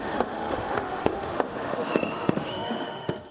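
Fireworks going off: a string of sharp bangs about every half second over the steady noise of a large outdoor crowd, with a few whistles gliding through. It cuts off suddenly just before the end.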